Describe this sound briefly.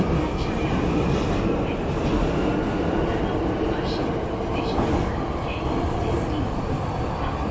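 Electric train accelerating.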